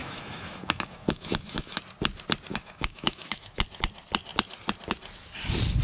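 Farrier's driving hammer tapping a horseshoe nail through the shoe into the hoof wall: a quick, even run of sharp metallic taps, about four a second, for roughly four seconds.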